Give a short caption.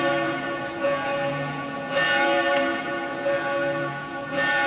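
Church bells pealing.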